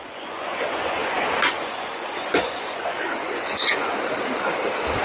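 Steady rush of running stream water, with two sharp knocks about a second apart near the middle.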